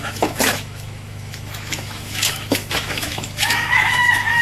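A rooster crows once near the end, its long final note held for about a second and a half and falling slightly. Before it come scattered knocks as plastic barrels are shifted on a wooden pallet.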